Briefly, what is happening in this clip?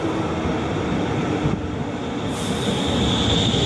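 A new HeiterBlick/Kiepe B80D light-rail car running slowly into and along a station platform, its low rumble growing louder as it nears.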